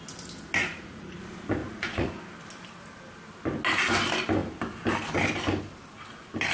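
A wooden-handled ladle stirring thick oat porridge in a clay pot, scraping and knocking against the pot's sides in irregular strokes. The strokes are sparse in the middle and come thicker near the end.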